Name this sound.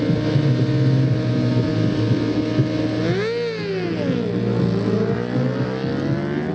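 motorcycle engine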